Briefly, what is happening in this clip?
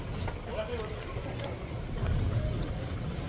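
Large indoor terminal ambience: a steady low rumble with faint, indistinct distant voices.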